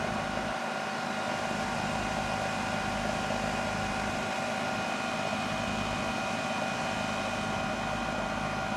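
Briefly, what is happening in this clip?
Goodman air-conditioning condensing unit running steadily: the compressor and outdoor fan make a constant drone with a few steady tones in it. The unit is running while its refrigerant charge is checked by superheat and subcooling, a system that turned out to be low on refrigerant.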